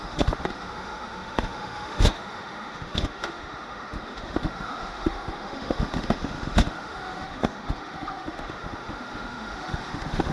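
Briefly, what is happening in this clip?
Rental go-kart running flat out, heard from onboard.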